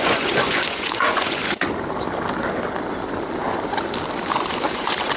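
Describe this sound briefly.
Chicken pieces sizzling in a large pot, a steady hiss with scattered pops and crackles. It starts quieter.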